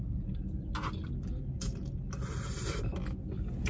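Close-up eating sounds: noodles being slurped and chewed, with clicks and scrapes of a fork in a plastic takeout tray and a brief hissy slurp about two and a half seconds in. A low steady rumble runs underneath.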